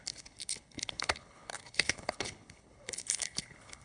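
Thin clear plastic coin bag crinkling and crackling as fingers handle it: an irregular run of many sharp little crackles.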